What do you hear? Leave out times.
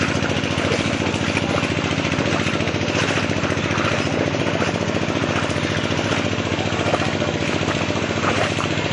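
A steady engine running with a fast, even pulsing.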